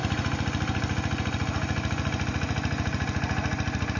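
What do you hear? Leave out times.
Quick G1000 two-wheel hand tractor's engine running steadily at an even pitch as it tills a flooded rice paddy on cage wheels.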